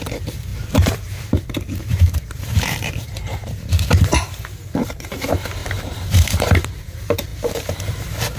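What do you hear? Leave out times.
Hefty flat-blade screwdriver scraping and knocking against a plastic irrigation valve box lid as it is pried off.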